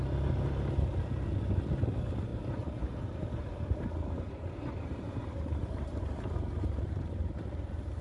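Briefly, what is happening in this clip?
Small motorcycle engine running as it is ridden over rough pasture, with wind buffeting the microphone.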